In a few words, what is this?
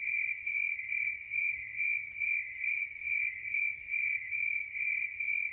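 cricket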